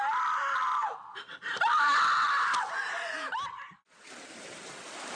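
A person screaming twice in long, high-pitched cries, the second one longer. Then, a little after three and a half seconds in, a steady rushing hiss.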